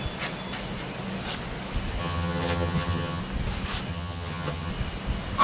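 Outdoor ambience: an uneven low rumble of wind on the microphone, with a few soft ticks and rustles scattered through it and a faint steady hum underneath. A voice starts right at the end.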